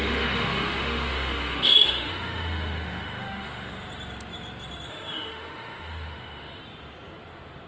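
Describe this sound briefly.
A vehicle passing by.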